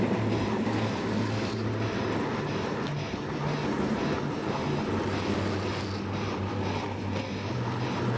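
Steady rushing noise of wind on the microphone mixed with longboard wheels rolling over asphalt, recorded on the move while riding downhill.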